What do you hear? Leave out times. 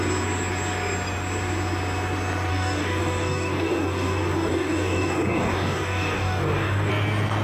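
Distant electric RC flying-wing model in flight: its Sunnysky X2208 brushless motor and 8x3.8 APC propeller giving a steady whine whose pitch shifts a few times with the throttle.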